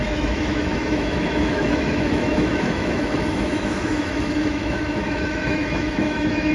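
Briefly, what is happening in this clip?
Freight train of tank cars rolling steadily past at speed: continuous rumble and rush of steel wheels on rail, with a steady low tone running through it.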